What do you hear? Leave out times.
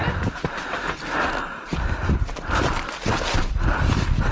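A player's running footsteps on grass and his heavy breathing, close to a head-mounted camera microphone.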